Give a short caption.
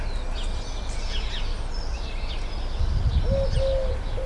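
Small garden birds, tits among them, calling with short high chirps and notes throughout.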